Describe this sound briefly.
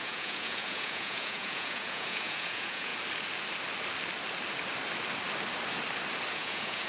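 Squid sizzling and bubbling in a steel frying pan over a campfire, a steady hiss.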